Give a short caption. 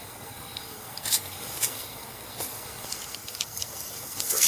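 Field sound of a leopard and a porcupine in a standoff on dry, stony ground: scattered light clicks and rustles over a steady low hum.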